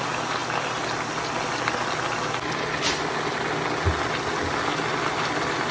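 Chicken and shrimp simmering in sauce in a frying pan, the sauce sizzling and bubbling steadily, with a light click about three seconds in and a soft knock about a second later.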